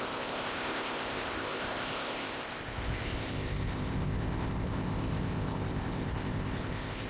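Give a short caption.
Corn-harvesting machinery running steadily, a John Deere X9 1100 combine and a tractor hauling a grain cart, under a loud rushing hiss.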